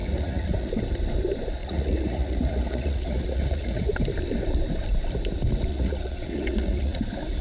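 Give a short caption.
Muffled underwater gurgling and sloshing of water around a submerged camera, with scattered faint clicks.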